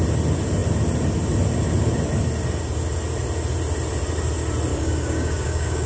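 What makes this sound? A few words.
diesel engine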